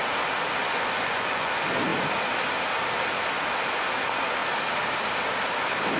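Steady rushing hiss of airflow and flight-deck noise inside an Airbus A320 cockpit on final approach for landing, flaps full.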